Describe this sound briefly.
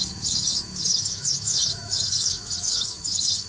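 Sparrows chirping.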